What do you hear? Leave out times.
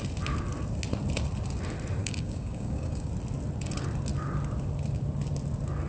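Burning brush pile crackling, with sharp pops and snaps scattered through it over a low steady rumble. Faint short animal calls repeat in the background.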